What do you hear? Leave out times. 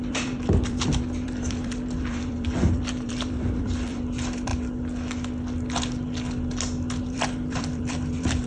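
Silicone spatula pressing and breaking up milk-soaked bread in a karahi: soft squelches and light taps against the pan.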